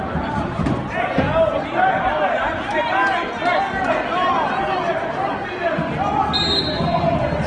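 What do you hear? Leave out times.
Basketball bouncing on a gym floor amid the chatter and voices of a crowd in the stands.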